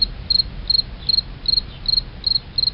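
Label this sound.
cricket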